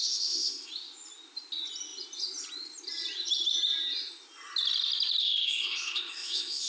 Soundscapes > Nature
Various Birds 1
A previous recording but edited using RX 11.
birds, field-recording, ambience, nature